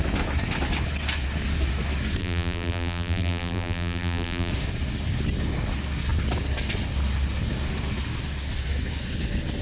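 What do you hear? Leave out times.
A passenger train running at speed, heard from an open window: a steady rumble of wheels on rail with wind rushing over the microphone.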